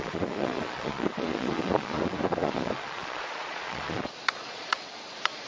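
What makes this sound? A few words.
wind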